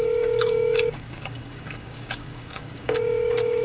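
Phone ringback tone of an outgoing video call: a steady beep lasting about a second, then a gap of about two seconds, then the beep again. Faint clicks of chopsticks on dishes in between.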